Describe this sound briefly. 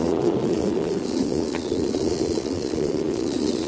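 Heavy rain pouring steadily, with runoff water splashing across the floor.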